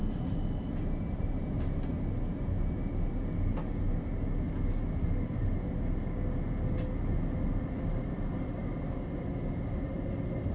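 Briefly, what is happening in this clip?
Light rail tram heard from inside the carriage while running between stops: a steady low rumble of wheels on rail with a faint, steady high whine.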